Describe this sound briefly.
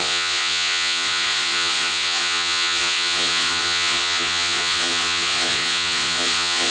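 Bitter melon and meat sautéing in a steel frying pan over a gas burner, giving a steady sizzle, with a spatula scraping and tapping the pan now and then as the dish is stirred.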